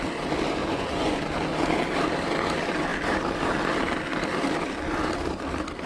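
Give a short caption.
Bicycle being ridden, heard from a camera on the rider's chest.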